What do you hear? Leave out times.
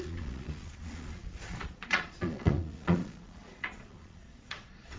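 Wooden closet door being opened and shut: a series of knocks and bumps.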